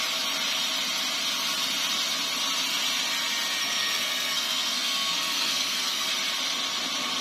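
Sawmill band saw running steadily: a continuous mechanical drone with a few faint steady tones and no breaks.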